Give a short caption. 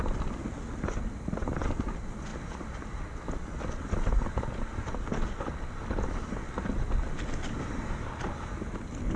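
Mountain bike descending a rough dirt trail: tyre rumble and wind on the microphone, with frequent knocks and rattles from the bike over the rough ground.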